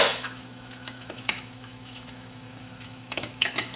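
Plastic and metal clicks as a VCR circuit board is pressed under its retaining clips on the chassis: one sharp click right at the start, a few light taps, then a quick cluster of clicks near the end.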